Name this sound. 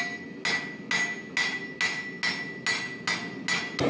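anvil hammering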